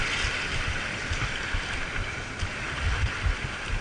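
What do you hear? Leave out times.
Small waves washing over sand and rocks at the water's edge, a steady hissing wash.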